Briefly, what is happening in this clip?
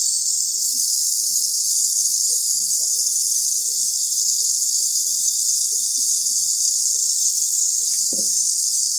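Steady, loud, high-pitched insect chorus buzzing without a break.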